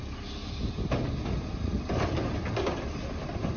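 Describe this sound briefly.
Mack LE garbage truck with a McNeilus Atlantic front-load body and Curotto Can working at the curb.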